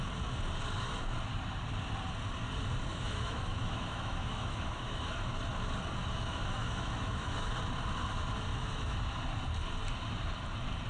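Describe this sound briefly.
Yamaha WR250R dual-sport motorcycle's single-cylinder four-stroke engine running under way, heard as a loud, steady drone with no break.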